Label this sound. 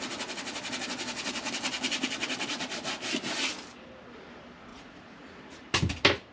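scrub brush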